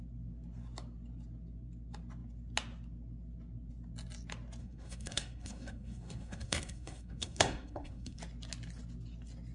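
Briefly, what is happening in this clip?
Cardboard film box being handled and opened, with scattered taps, scrapes and rustles.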